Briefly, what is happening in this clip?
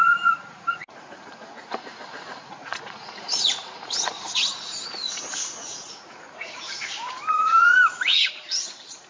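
High-pitched animal calls: short chirps and squeaks sweeping down in pitch in quick clusters.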